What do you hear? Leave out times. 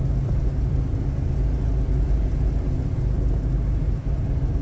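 1971 Chevrolet Chevelle cruising at a steady highway speed, heard from inside the car.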